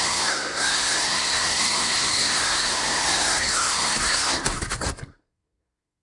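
FPV quadcopter's brushless motors whining loudly, their pitch sliding up and down with the throttle and dipping briefly about half a second in. Near the end the whine stutters and then cuts off abruptly.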